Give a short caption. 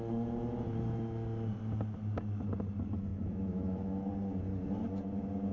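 Triumph Street Triple RS's inline three-cylinder engine running at moderate road speed. Its pitch rises and eases off several times with the throttle.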